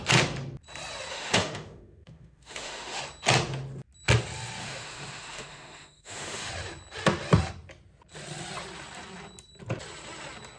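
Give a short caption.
Yellow DeWalt cordless drill driving screws through a steel hinge into a plywood lid.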